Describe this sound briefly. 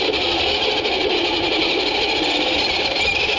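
The motor and gears of a GMADE Komodo GS01 electric RC crawler whining steadily as it drives, heard close up from a camera mounted on the truck.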